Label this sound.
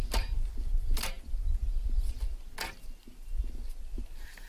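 finger snap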